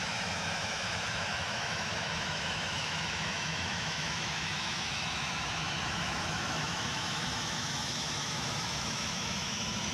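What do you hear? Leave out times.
Jet airliner engines running loud and steady at close range.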